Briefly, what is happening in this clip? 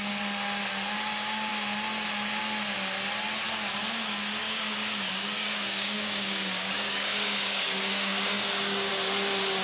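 Super Stock pulling tractor's turbocharged methanol engine held at full throttle through a pull, running at a steady high speed.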